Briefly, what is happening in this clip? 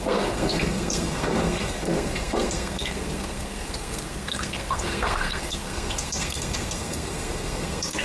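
A spoon pressing and scraping blended cucumber pulp in a fine metal mesh strainer gives irregular soft scrapes and ticks. Cucumber juice drips through into a plastic cup below.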